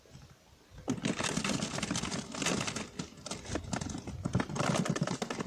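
Rapid, irregular clicking and rustling from hands handling fishing gear close to the microphone. It starts about half a second in and goes on with no steady rhythm.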